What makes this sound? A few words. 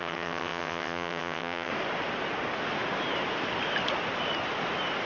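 river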